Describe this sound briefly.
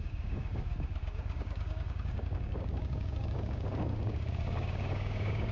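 Yamaha V Star 1100 Silverado's air-cooled V-twin engine running as the bike rides along.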